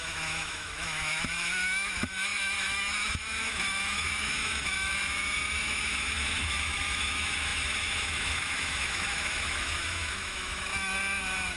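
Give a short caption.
Honda CR80 two-stroke single-cylinder engine of a shifter kart, heard onboard at racing speed. Its pitch climbs and falls back again and again as the kart accelerates out of and slows into the corners.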